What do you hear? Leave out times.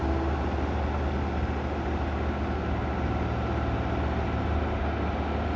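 Kobelco SK120-1 excavator's diesel engine running steadily as it loads a dump truck, with a hydraulic whine that shifts in pitch and about half a dozen sharp knocks scattered through it.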